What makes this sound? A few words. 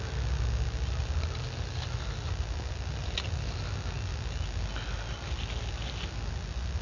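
knife cutting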